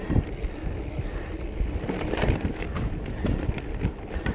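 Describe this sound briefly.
Mountain bike rolling fast over a dirt singletrack: wind buffets the microphone over tyre noise, with a steady run of short rattles and knocks as the bike bounces over bumps.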